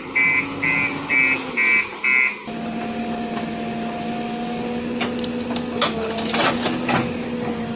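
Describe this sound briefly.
JCB 3DX backhoe loader's diesel engine running steadily under digging load, its drone dipping slightly now and then, with clunks and knocks of the bucket and arm working the soil.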